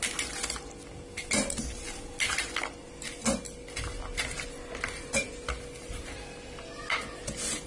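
Scattered light clinks and knocks of garlic cloves, ginger and green chillies being scooped by hand off a stainless steel plate and dropped into a steel mixer-grinder jar, over a faint steady hum.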